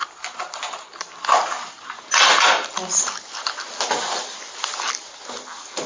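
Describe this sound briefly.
Nitrile-gloved hands handling a small clear plastic packet right at the microphone.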